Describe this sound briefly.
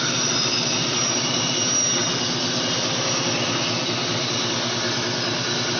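Floor-standing bandsaw rip-cutting a strip from a wooden board: a steady motor hum under a bright hissing cut.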